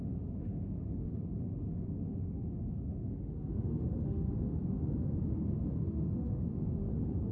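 Airbus A321 cabin noise in the climb after takeoff: a steady, deep rush of jet engines and airflow heard from inside the cabin. It turns a little louder and brighter about three and a half seconds in.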